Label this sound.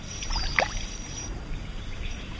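fish splash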